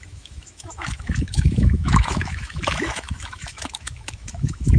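Feet and hands squelching and splashing in wet paddy mud and shallow water, with irregular low thumps and scattered knocks.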